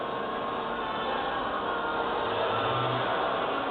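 Steady ambient noise of a large, near-empty indoor shopping mall: an even hiss with a faint hum and no distinct events.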